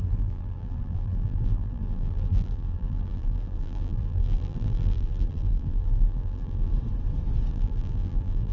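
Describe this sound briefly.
Vehicle driving on a dirt road, heard from inside the cabin: a steady low rumble of engine and tyres on gravel, with a few faint clicks.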